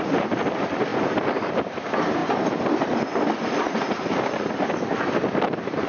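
Wheels of a steam-hauled heritage train's carriages running over curving track and pointwork, heard from an open carriage window: a steady rumble and clatter of wheels on rail, with a faint high wheel squeal in the middle.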